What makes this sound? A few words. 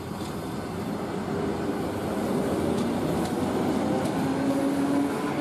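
electric train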